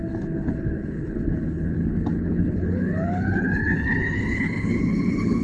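Fire rescue truck's siren winding up about three seconds in, its pitch climbing steeply and then levelling off into a steady high wail. It is heard from inside the cab over the truck's loud engine and road rumble.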